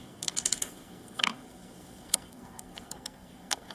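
A few light plastic clicks and taps: a quick cluster about half a second in, then single clicks spaced out. They come from long fingernails and a plastic nail tip on its holder being handled.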